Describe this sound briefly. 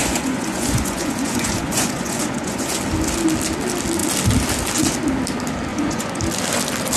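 Plastic packaging crinkling and rustling as a courier mailer bag and a clear polybag are handled.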